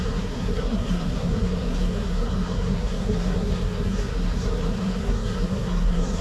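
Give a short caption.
Electric compound miter saw making one short cut through a wooden board.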